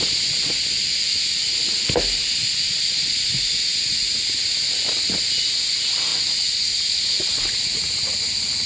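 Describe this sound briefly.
Steady high-pitched chorus of forest insects, crickets or cicadas, with a few sharp knocks.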